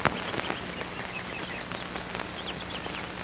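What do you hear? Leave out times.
Crockery set down on a table.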